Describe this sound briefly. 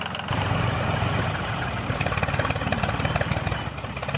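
Tractor engine idling steadily.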